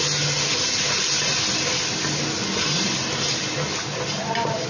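Soaked urad dal sizzling in hot oil and fried masala in an aluminium pressure cooker, stirred with a wooden spoon; the hiss is loudest at the start and dies down. The water left on the lentils from two hours of soaking is what sets the oil sizzling.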